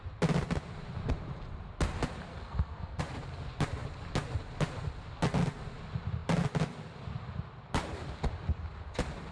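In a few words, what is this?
fireworks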